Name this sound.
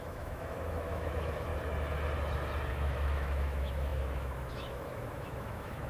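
ambience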